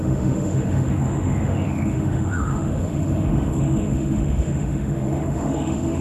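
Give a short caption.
Evening outdoor ambience: scattered short bird calls and chirps over a steady high insect drone and a low rumble of distant town traffic.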